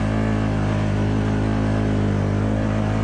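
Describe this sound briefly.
ATV engine running under load as the quad climbs slowly through snow.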